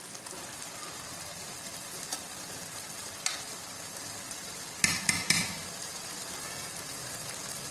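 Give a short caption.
Pot of rice simmering with a steady bubbling hiss as the last of its cooking water boils off before the rice goes on dum.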